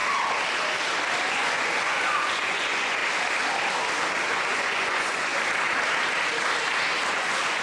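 Audience applauding steadily, a dense unbroken clapping.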